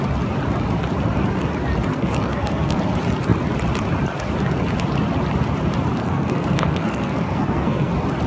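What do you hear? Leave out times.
Steady rain falling: a continuous hiss with many individual drops ticking sharply through it.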